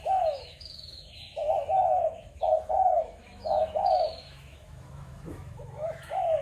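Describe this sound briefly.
Spotted doves cooing over and over, phrase after phrase of low, rhythmic coos with only short pauses, with fainter high chirping from other birds over them.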